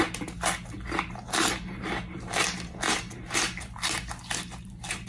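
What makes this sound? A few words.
chewing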